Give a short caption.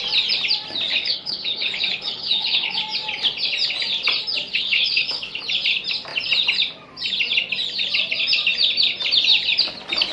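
A brood of domestic chicks peeping constantly, many short high calls overlapping in a dense chorus, with a few brief splashes and knocks of water in the plastic tub.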